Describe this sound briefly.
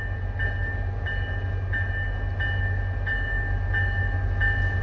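MBTA diesel-hauled commuter train arriving.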